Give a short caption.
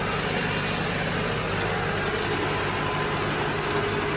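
Farm tractor engine running steadily under load while it drives a rear-mounted Rhino rotary cutter (bush hog) mowing tall grass along a dirt road.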